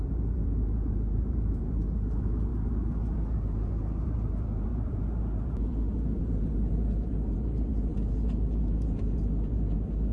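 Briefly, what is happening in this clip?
Steady, loud low rumble of an Airbus A330 airliner heard from inside the passenger cabin, engine and airflow noise without speech.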